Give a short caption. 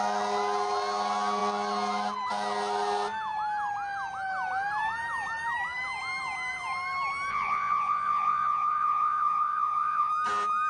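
Fire-parade emergency vehicle sirens sounding together.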